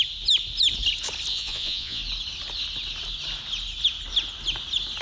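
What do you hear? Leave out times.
Chickens calling in the hen house.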